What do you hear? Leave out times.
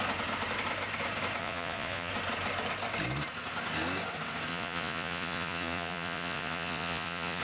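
1977 Ski-Doo Olympique 340's Rotax two-stroke twin running just after a first start in years.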